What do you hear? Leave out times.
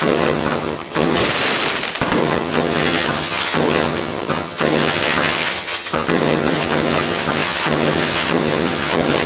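Crackling Color Rain consumer fireworks cake firing shot after shot, its breaks bursting into crackling stars: a dense, unbroken crackle with repeated heavier pops.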